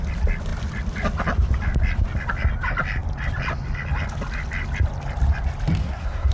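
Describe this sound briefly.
Ducks quacking repeatedly in short calls, over a steady low rumble.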